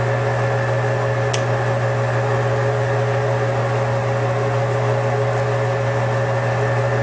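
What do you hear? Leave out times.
Metal lathe running steadily, its four-jaw chuck spinning an offset tool-steel cam blank against a live centre during a turning cut.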